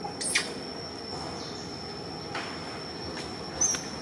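Outdoor ambience with a steady thin high-pitched whine and two short, sharp high chirps, about half a second in and again about three and a half seconds in.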